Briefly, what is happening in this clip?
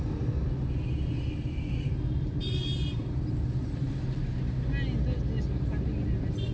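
Steady engine and road rumble of a car moving slowly through city traffic, heard from inside the car, with voices talking in the background.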